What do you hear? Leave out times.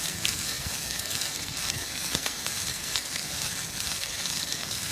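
Steady rolling hiss of a dog-pulled tricycle's tyres on asphalt, with scattered light clicks over it.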